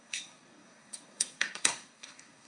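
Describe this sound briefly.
Irregular metallic clicks and clinks as a fixed-angle knife sharpener's steel clamp, screws and guide rod are handled and a knife blade is fitted and taken out.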